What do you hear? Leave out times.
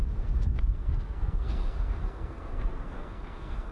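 Wind buffeting the camera's microphone outdoors, a loud low rumble that rises and falls in gusts.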